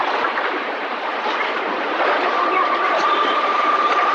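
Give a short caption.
Car-factory assembly-line noise.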